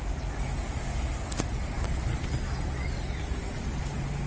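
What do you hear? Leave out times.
Steady low engine hum with a faint held tone, with a few light clicks over it.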